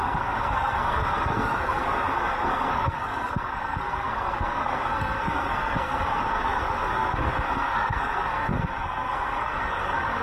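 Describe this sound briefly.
Steady road-traffic noise, with irregular low thumps scattered throughout.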